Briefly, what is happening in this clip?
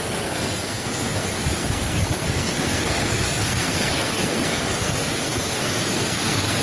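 Sea waves breaking and washing over rocks in a narrow coastal gorge: a continuous rushing surf that swells and eases gently.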